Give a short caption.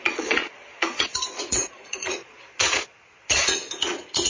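Kitchenware handled in quick succession, in a string of irregular sharp knocks and clinks: ceramic dishes and cups clinking in a drawer, wooden utensils clattering into a ceramic crock, and cabinet drawers sliding and knocking.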